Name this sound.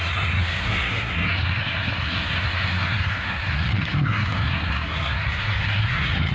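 tractor engine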